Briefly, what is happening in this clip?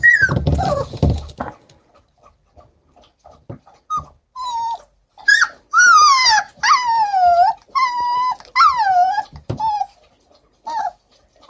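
Young puppies, about four weeks old, whining and squealing in high, wavering cries.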